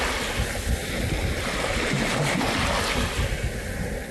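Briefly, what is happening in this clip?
Ocean waves breaking and washing up a beach.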